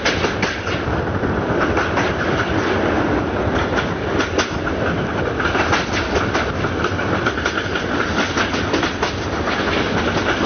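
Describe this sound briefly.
Passenger train running along the track: a steady rumble with the wheels clicking over the rail joints.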